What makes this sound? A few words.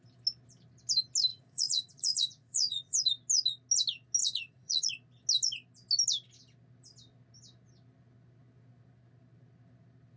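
finch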